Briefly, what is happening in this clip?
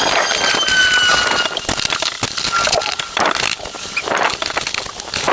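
Plastic damp-proof membrane sheet crinkling and crackling as it is handled and pulled tight, in short irregular rustles.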